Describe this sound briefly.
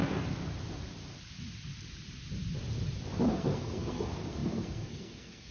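Thunderstorm: rolling thunder over rain.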